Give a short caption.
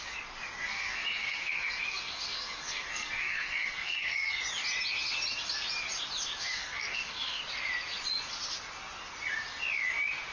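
Garden birdsong: many birds chirping and twittering without pause over a steady background hiss.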